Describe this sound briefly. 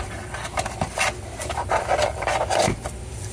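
Hands working a cardboard action-figure tray. Rustling and scraping with a few sharp clicks as the cut plastic ties are pulled out through the tray's holes.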